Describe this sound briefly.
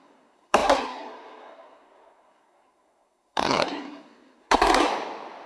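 Soaring Eagle "Aces and Eights" firework cake firing a volley of shots.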